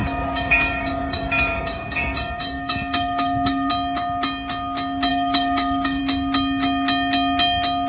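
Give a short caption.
Grade-crossing bell ringing rapidly and steadily as the Virginia & Truckee 4-4-0 steam locomotive Inyo passes.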